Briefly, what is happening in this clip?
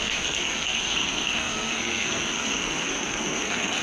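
Steady chorus of insects: a high, even drone and a shimmering buzz below it, with a few faint clicks from a squirrel gnawing a pine cone.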